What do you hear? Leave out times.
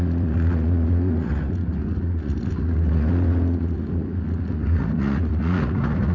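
Demolition derby van's engine running, heard from inside the cab, revving up and down several times as it pulls across the dirt arena, with scattered knocks and rattles from the stripped body.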